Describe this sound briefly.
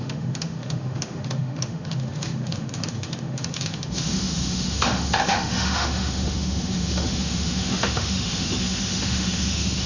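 Food frying in a pan on a stove: dense irregular crackling.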